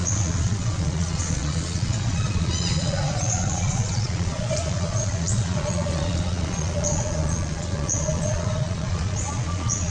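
Birds chirping: short high chirps repeating irregularly about once a second, with a brief layered call about two and a half seconds in, over a steady low rumble.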